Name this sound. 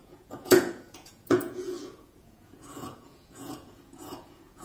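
scissors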